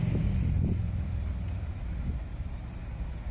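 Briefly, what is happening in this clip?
Road traffic: cars and SUVs pulling away over a railroad grade crossing as the gates lift, with a low rumble.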